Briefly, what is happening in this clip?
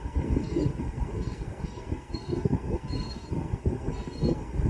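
Outdoor wind buffeting the microphone with a low, uneven rumble.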